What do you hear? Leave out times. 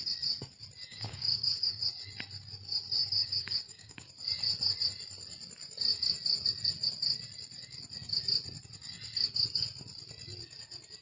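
Night insects calling: a steady high-pitched buzz throughout.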